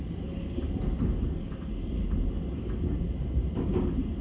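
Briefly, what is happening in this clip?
Stockholm metro train running, heard from inside the carriage.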